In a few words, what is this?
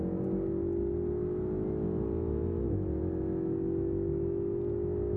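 car engine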